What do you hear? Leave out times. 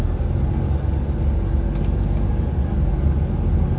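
Inside a moving 2012 Volvo 8900 B7RLE city bus: the six-cylinder diesel engine's steady low rumble and road noise, as heard from a passenger seat.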